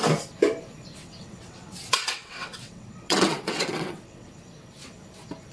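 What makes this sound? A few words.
kitchen utensils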